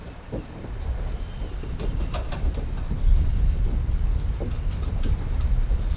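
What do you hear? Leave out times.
Adana pigeons cooing over a steady low rumble.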